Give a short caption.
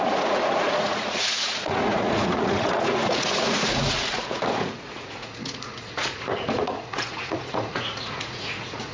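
Cockles in their shells being handled in water: a steady rain-like clatter of shells and splashing, with scattered clicks and knocks.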